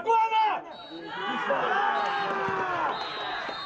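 Football players shouting on the pitch: one loud shout, then several voices calling out at once for about two seconds.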